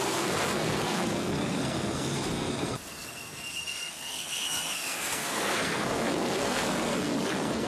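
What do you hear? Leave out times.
F-35C fighter's jet engine, a single Pratt & Whitney F135, heard close by on a carrier flight deck in several edited shots: loud engine noise with a high turbine whine that falls in pitch as a jet passes.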